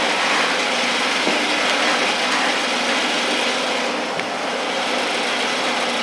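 Bandsaw running free, not cutting: a steady motor hum under the whir of the moving blade.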